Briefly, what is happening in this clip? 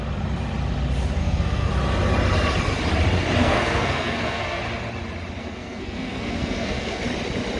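Freight train passing at speed.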